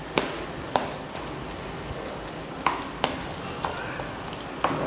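A spoon stirring and pressing raw minced mutton mixed with gram flour in a plastic bowl, with irregular sharp clicks of the spoon knocking against the bowl.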